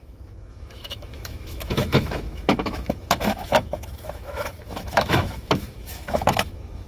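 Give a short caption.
Hard plastic clicking, knocking and rattling as the Trailblazer's underhood fuse box parts and plastic covers are handled and snapped into place.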